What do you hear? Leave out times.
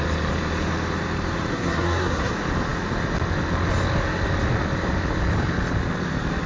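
Motorcycle engine running at riding speed with steady wind rush on the microphone.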